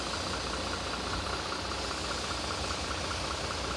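Under-bridge inspection truck's diesel engine idling steadily, with a fast, even ticking over the hum.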